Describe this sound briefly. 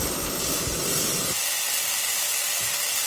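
Bacon frying in a steel skillet: a steady sizzle.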